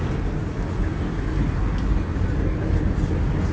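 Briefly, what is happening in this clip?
Steady low rumble of a high-speed train running, heard from inside the carriage, with a few sharp knocks.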